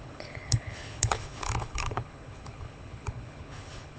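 A few faint, scattered clicks of computer keys, with a short cluster of taps about one and a half seconds in.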